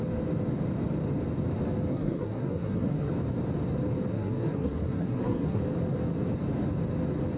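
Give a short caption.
Steady in-flight cabin noise of an Airbus A320neo heard from a window seat: a constant rush of airflow and rumble from its CFM LEAP-1A engines, with one steady hum held above it.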